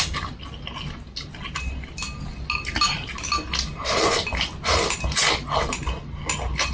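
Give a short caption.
A person eating chicken noodles with meatballs: irregular chewing and slurping, with chopsticks clicking and clinking against a stainless-steel bowl now and then.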